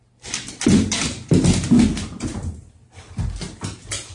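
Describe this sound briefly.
A dog scrabbling on a hardwood floor as he plays with a ball, his claws clicking and skittering.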